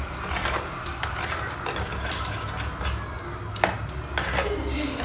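Wire whisk beating pancake batter in a plastic bowl: a soft wet swishing, with irregular light ticks where the wires knock the side of the bowl.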